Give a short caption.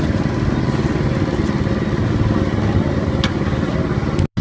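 Street ambience: a steady hum of motorbike traffic with voices talking in the background.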